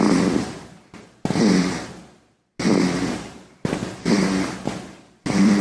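A baby snoring: short, pitched snoring breaths coming about once a second, each starting sharply and fading away.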